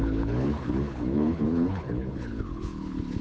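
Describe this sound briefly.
Dirt bike engine ridden slowly over rough trail, its revs rising and falling again and again as the throttle is blipped and rolled off, with scattered clattering knocks from the bike over rocks and roots.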